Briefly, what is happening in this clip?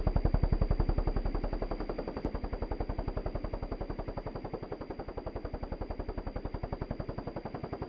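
Small two-bladed helicopter hovering.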